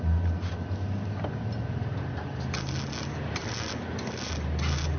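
Arc welder tacking a steel patch panel onto a rusted wheel arch: a steady low electrical hum, with short crackling bursts of the arc, one after another, through the second half.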